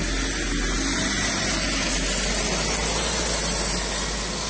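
Scania CityWide 12LF city bus with a compressed-natural-gas engine pulling away from a stop: a steady low engine rumble that slowly fades as the bus drives off.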